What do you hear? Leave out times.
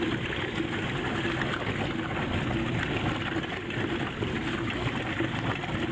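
Home-made clay slurry blender running: a steel drum with mixing blades driven by a jacked-up car's wheel hub through a driveshaft, the car's engine and the churning slurry making a steady mechanical noise.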